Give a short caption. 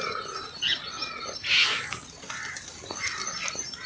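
A flock of small birds chirping and calling, many short overlapping calls.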